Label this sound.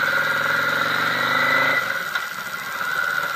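motorcycle engine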